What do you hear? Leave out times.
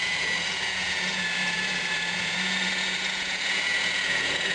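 Corded electric hand drill boring through a metal sickle blade.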